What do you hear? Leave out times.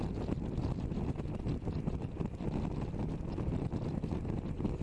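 Triumph Tiger Sport 660 motorcycle cruising at steady highway speed: a steady rush of wind on the microphone with the three-cylinder engine running underneath, holding an even level throughout.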